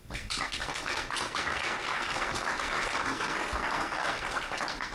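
Audience applauding with many hands clapping together; it swells in about half a second in, holds, then dies away near the end.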